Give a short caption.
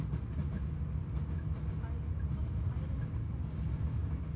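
Steady low engine and road rumble inside a highway coach's cabin, with faint light ticks over it.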